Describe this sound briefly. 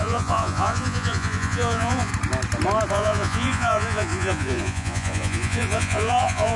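Men talking over a steady, fast-pulsing engine-like hum that runs throughout.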